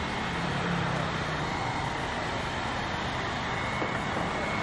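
Handheld electric hair dryer blowing steadily onto the charcoal bed of a barbecue grill to fan the coals hotter: a constant rush of air with a thin, high, steady motor whine.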